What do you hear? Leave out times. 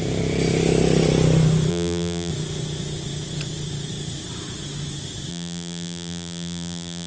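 Motor vehicle engines passing by.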